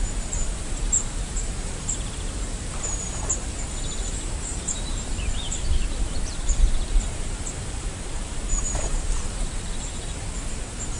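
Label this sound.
birds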